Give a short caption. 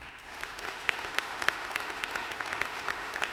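An audience applauding.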